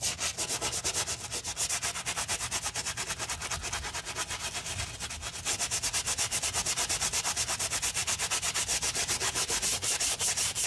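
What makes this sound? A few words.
scrub brush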